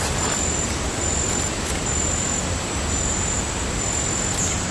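An insect trilling on one high-pitched note, in stretches of about half a second to a second with short gaps between them, over a low background rumble, with a few faint clicks.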